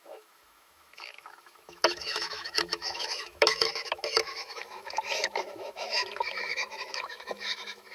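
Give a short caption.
Water sloshing and gurgling around an action camera moving through and at the surface of the water, with dense crackling and clicking.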